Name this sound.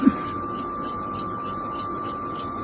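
room tone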